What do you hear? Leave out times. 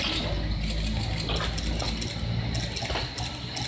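The Deha 101 electric railcar and Deki 3021 electric locomotive rolling slowly past on yard track: irregular metallic clicks and clanks from the wheels and running gear over a low, steady hum.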